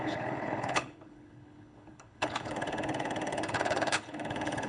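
Chinon Sound 7000 MV 8mm film projector: its main switch clicks and the mechanism stops about a second in, then it starts up again with a click and runs with an even, rapid clatter, now in reverse with the sound amplifier switched off.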